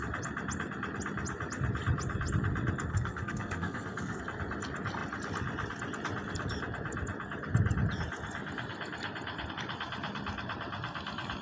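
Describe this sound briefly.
Engine of a walk-behind hand tractor running steadily as it works a flooded rice paddy.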